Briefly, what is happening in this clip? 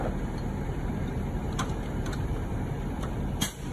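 Fire engine's diesel engine idling steadily.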